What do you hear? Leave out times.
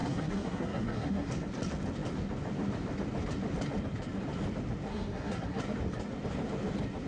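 Steam-hauled passenger train running, heard from an open carriage window: a steady rumble of the coaches on the track.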